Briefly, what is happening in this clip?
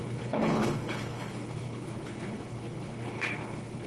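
A metal spoon knocking and clinking against a glass jar while cacao powder is stirred into overnight oats.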